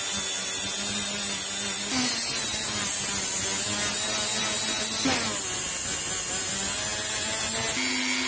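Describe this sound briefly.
Small rotary tool running with a steady whine that shifts in pitch as it loads, a small mounted abrasive wheel working the aluminium motor housing of an old straight grinder.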